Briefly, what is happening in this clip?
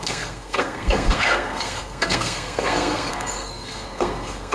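Wooden spatula stirring and scraping semolina and ground coconut around a nonstick pot in repeated, uneven strokes while the mixture is roasted in ghee until it changes colour.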